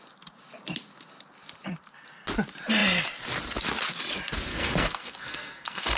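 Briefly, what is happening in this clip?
Snowshoe bindings being unfastened: scattered sharp clicks and strap snaps.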